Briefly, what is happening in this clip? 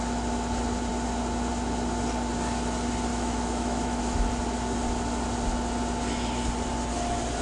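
A steady machine hum: a few constant tones over a low rumble and an even hiss.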